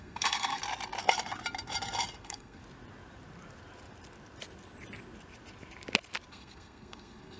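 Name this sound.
cook kit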